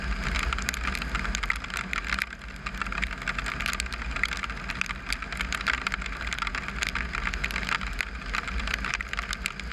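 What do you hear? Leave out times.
Triumph Tiger 955i's three-cylinder engine running at a steady cruising speed, with heavy wind rumble on the microphone and tyres on gravel.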